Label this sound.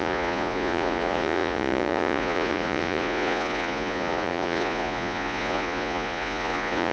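helicopter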